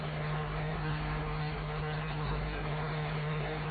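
Steady electrical hum with several pitched lines and no other sound: mains-type hum on the audio feed rather than any sound from the fight.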